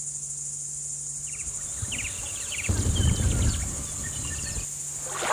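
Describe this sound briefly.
Insects chirring steadily in a high, unbroken drone over marsh water.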